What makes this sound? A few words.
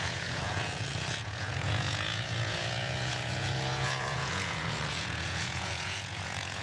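motorcycles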